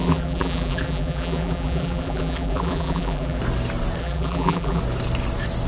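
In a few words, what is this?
cat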